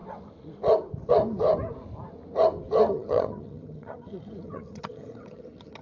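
A dog barking in a quick series of about seven short barks over the first three and a half seconds, then falling quiet.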